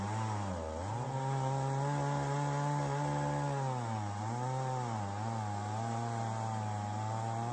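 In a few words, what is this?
chainsaw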